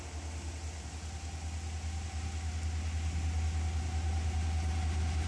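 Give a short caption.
Norfolk Southern SD60 diesel-electric locomotive passing close by.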